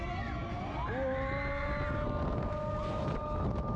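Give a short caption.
Wind rushing over the microphone as the ride swings high.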